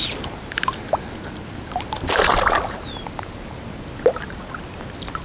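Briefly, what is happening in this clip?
Fly line being stripped in by hand through the rod guides while playing a hooked cutthroat trout: short swishing pulls.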